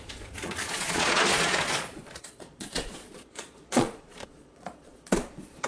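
Plastic shrink wrap and packing straps being cut with a knife and pulled off a cardboard box: a loud rustling tear about half a second in, then scattered sharp snaps and knocks of plastic and cardboard.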